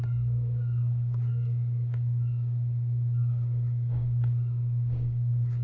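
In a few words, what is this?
hum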